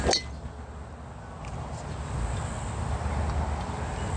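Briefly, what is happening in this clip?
A golf club striking a ball from a full swing.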